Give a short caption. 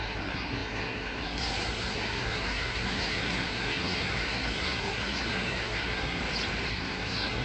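Steady loud rumbling background noise, like nearby traffic.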